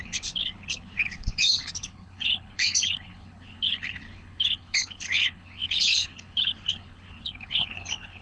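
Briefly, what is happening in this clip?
Baby cockatiels and budgies chirping inside a nest box: many short, high calls throughout.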